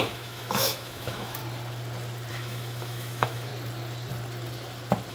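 Ground beef sizzling gently as it browns in a frying pan, stirred with a wooden spoon that knocks against the pan a few times.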